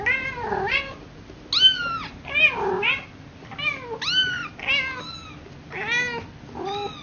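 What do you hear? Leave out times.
Young kittens meowing over and over.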